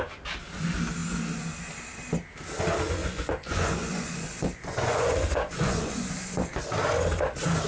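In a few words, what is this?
air pump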